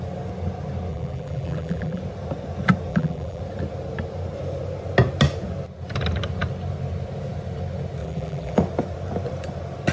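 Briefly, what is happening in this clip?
A run of small clicks, taps and clinks as glass jars, lids and treats are handled and set down on a wooden tray and countertop.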